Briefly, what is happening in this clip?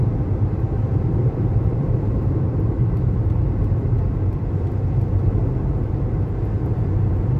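Steady low rumble of a car driving: engine and road noise holding even, with no revving or braking.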